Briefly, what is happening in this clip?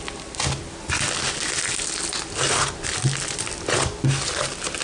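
Crunchy butter slime with white styrofoam pieces being kneaded and pressed by hand: a constant fine crackling.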